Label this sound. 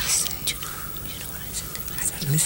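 whisper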